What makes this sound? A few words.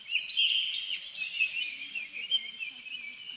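bird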